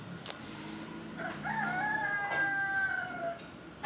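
A rooster crowing once: one long call of about two seconds, starting about one and a half seconds in, rising briefly, then held and trailing off. A single sharp click about half a second in.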